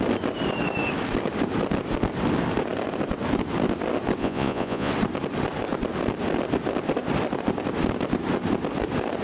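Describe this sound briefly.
Fireworks display: a dense, continuous barrage of bangs and crackling.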